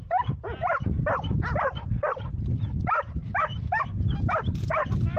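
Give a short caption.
German Shepherd barking rapidly and continuously, the aggressive barking of a dog being worked up in protection training.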